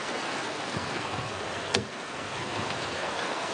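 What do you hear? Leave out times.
Shallow mountain stream rushing over stones, with a faint knock or two.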